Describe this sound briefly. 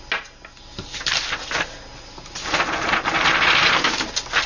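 Fingers scraping and brushing crushed match-head powder across a sheet of paper: scratchy paper rustling in several swells.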